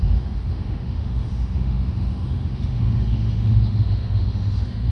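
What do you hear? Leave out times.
Outdoor ambience: a steady low rumble.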